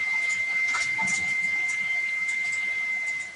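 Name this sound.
electronic tone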